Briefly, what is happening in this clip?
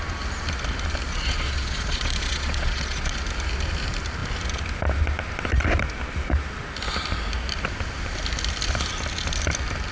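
Wind rumbling on the microphone during a rope descent, with rustling from the rope and harness.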